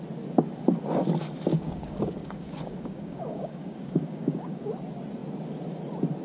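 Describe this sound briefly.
Handling noise aboard a small fishing boat: scattered knocks and clicks of gear.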